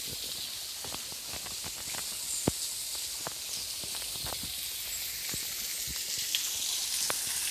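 Steady hiss of a small waterfall, with scattered, irregular sharp clicks and taps over it. The loudest tap comes near two and a half seconds in.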